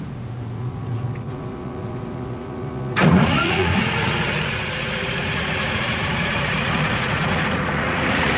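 A switch clicks and the giant Tesla coil's power equipment starts up with a steady electrical hum of several tones that slowly grows louder. About three and a half seconds in, the coil fires: a sudden loud, harsh buzzing crackle of high-voltage spark discharge that keeps going.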